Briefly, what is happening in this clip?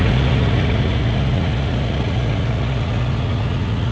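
Mahindra eMax 20S HST compact tractor's small three-cylinder diesel running steadily while clearing snow.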